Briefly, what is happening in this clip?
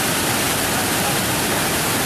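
Whitewater river rapids: a steady, loud rush of churning water.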